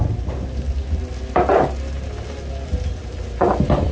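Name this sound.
kitchen tongs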